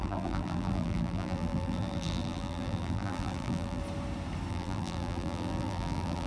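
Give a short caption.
Komatsu PC200 excavator's diesel engine running under load while it digs and moves soil, with a steady whine over the engine and a few sharp knocks.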